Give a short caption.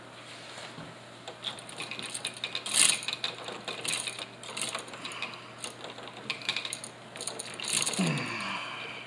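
A plastic twist-on wire nut being screwed by hand onto a bundle of twisted-together copper wires in an electrical box. It makes a string of short, scratchy ratcheting clicks.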